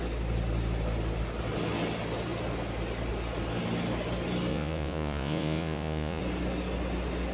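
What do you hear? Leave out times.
Steady engine and road noise from inside the cabin of a moving vehicle, a continuous low rumble.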